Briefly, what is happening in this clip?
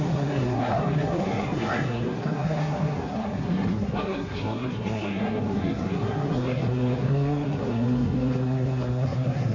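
Engines of old saloon race cars on a dirt track, running hard, their pitch rising and falling again and again as they accelerate and lift off around the circuit.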